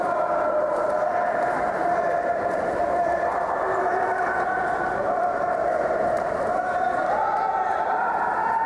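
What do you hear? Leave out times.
Crowd of spectators shouting and cheering, many voices overlapping in a steady din inside an indoor pool hall.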